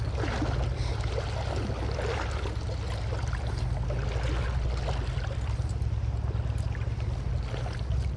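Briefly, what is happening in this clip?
Wind buffeting the camera microphone in a steady low rumble, over the light ripple and splash of stream water.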